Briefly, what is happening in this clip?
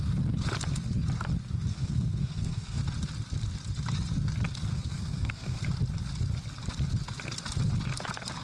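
Mountain bike riding fast down a rough dirt trail, heard from a camera on the handlebars: a constant low wind rumble on the microphone, with frequent knocks and rattles as the bike bounces over the ground.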